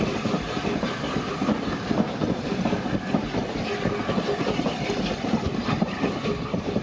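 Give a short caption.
LNER A4 Pacific 60007 'Sir Nigel Gresley', a three-cylinder steam locomotive, pulling away with its train. Rapid exhaust beats and steam hiss are mixed with the clatter of the coaches' wheels over the rails as they pass.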